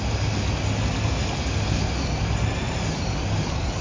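A string trimmer (weed eater) running steadily, a constant motor drone with a faint wavering whine, over the splash of a small garden waterfall.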